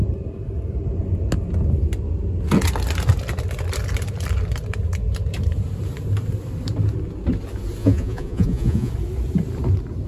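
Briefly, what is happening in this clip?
Running noise inside a passenger train.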